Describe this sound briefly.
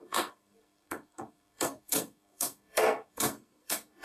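Small magnetic balls clicking sharply as strips and blocks of them are snapped together, in irregular clusters with short quiet gaps.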